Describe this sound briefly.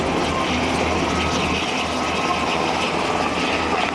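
UH-60 Black Hawk helicopter flying low past, a loud, steady drone of main rotor and twin turboshaft engines with a pulsing low rotor beat.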